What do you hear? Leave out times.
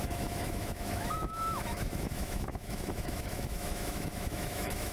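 Motorboat engine running steadily at towing speed, with wind buffeting the microphone.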